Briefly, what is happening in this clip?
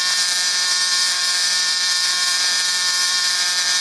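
AC TIG arc buzzing steadily from an HTP Invertig 201 inverter welder while welding aluminum.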